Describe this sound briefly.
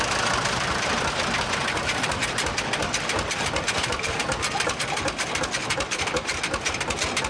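Vintage tractor engines running as tractors drive past.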